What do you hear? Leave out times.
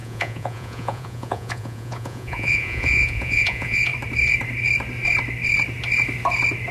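Motor oil pouring from a plastic jug into a funnel in the engine's oil filler, with small scattered splashes and drips.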